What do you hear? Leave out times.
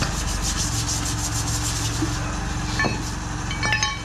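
Wrenches and metal brake-booster parts clinking, scraping and being set down on a concrete floor during a strip-down, over a steady low rumble.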